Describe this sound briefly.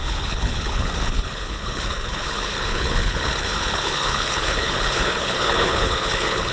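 Rice combine harvester engine running steadily, with wind buffeting the microphone.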